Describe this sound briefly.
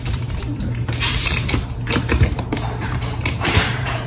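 Irregular small clicks and light metallic taps as a paintless-dent-repair bridge puller is handled and positioned against a stainless steel fridge door.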